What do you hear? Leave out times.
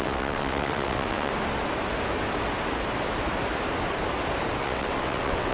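Steady rushing of a river through a gorge.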